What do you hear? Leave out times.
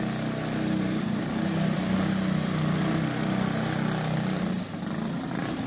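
Racing go-kart's small single-cylinder engine running under load as the kart is driven around, its note rising and falling with the throttle through the turns, inside a large empty warehouse.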